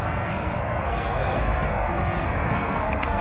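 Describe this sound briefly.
Steady outdoor background noise, a hiss with a low rumble, with a few short bird chirps now and then.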